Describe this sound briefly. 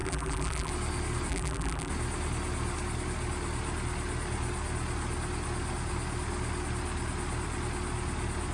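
2021 Maratherm 2-ton heat pump outdoor unit running in cool mode, its compressor and condenser fan giving a steady hum and whoosh.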